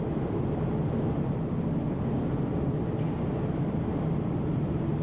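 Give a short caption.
Cereal flake processing line running: an even, steady machinery noise from the dryer's electric motors and blowers.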